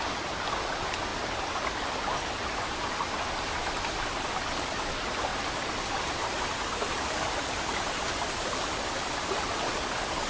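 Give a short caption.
Rio Grande flowing past the bank: a faint, steady rush of moving river water.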